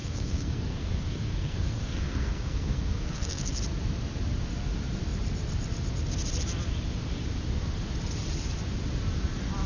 Saint-Martin-de-Nigelles, France - Grasshoppers
On a very hot summer day, grasshoppers singing in the tall grass burned by the sun.